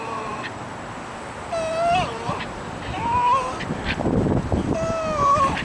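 Small terrier whining and squealing in short high-pitched cries, four times, while tugging on a toy. A burst of rough, low noise comes about four and a half seconds in.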